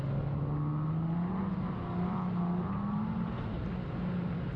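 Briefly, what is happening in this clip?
4x4 engine pulling steadily over sand.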